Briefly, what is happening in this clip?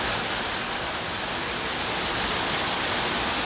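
Steady rush of water falling over a rock waterfall, cutting in abruptly.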